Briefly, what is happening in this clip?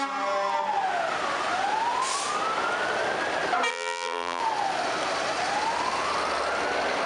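Fire engine siren wailing.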